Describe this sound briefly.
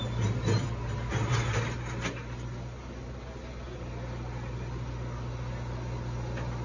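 JCB backhoe loader's diesel engine running steadily while its rear bucket breaks up a concrete footpath, with bursts of clattering and knocking from the broken slabs a few times.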